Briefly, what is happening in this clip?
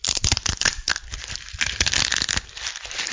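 Hands squeezing and crumbling handfuls of brittle black flakes, a dense, dry crackling and crunching.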